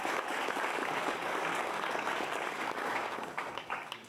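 Audience applauding, a dense patter of clapping that fades out near the end.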